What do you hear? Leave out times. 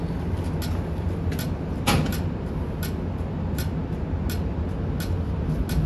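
Motorcycle engine idling with a steady low hum.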